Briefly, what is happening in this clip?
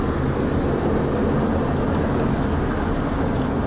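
Inside a small city bus on the move: steady engine drone and road noise, the engine's pitch shifting a little as it drives.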